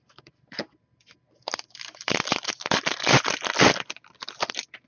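A foil trading-card pack wrapper being torn open and crinkled in the hands: about three seconds of dense, crackly rustling. It is preceded by a few faint clicks of cards being handled.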